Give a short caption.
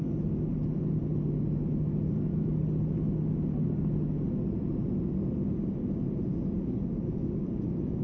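Steady cabin noise of an Airbus A330 airliner in flight, heard from a window seat beside the wing: engine drone and airflow rush with a low steady hum.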